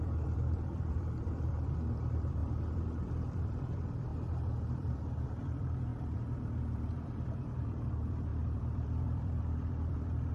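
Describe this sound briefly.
Outboard motor of an aluminum flat-bottomed boat running steadily, a deep even engine sound with no change in pitch.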